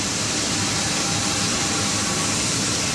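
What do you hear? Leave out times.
CNC vertical milling machine cutting metal: a steady, loud mix of cutting noise and spindle tones.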